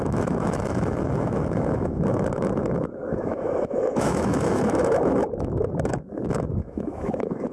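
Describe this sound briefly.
Waves surging and splashing over intertidal rocks, with seawater washing right over the microphone again and again. The sound goes dull and thin for moments as the water covers it.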